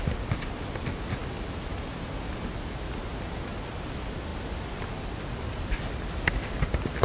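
Scattered light clicks and ticks from fishing tackle and the inflatable boat being handled, a few near the start and a cluster about five and a half to seven seconds in, over a low steady rumble.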